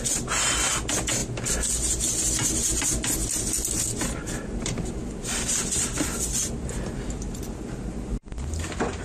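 Bristle paintbrush scrubbing dust out of a laptop's plastic bottom case, in quick scratchy strokes that die down about six and a half seconds in. A different short noise follows near the end.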